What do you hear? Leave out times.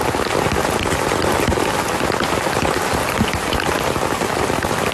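Heavy rain falling steadily: a dense, even hiss with many separate drop hits.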